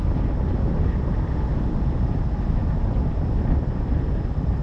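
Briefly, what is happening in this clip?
Steady rush of air over the microphone of a hang glider in fast flight, the pilot pulled in for speed.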